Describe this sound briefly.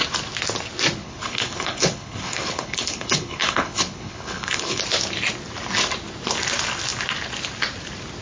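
Silver-tinted clear slime being pressed, stretched and folded by hand: a dense, irregular run of sticky crackles and pops.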